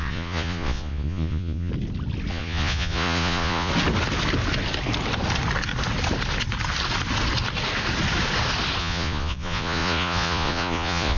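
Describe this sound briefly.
Water splashing and washing against a kayak hull over a steady rumble of wind on the microphone.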